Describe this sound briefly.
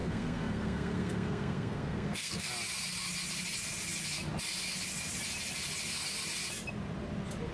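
Workshop noise.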